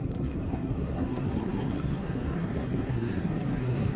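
Four-wheel drive's engine and tyres heard from inside the cabin as it rolls slowly along a dirt track, a steady low rumble.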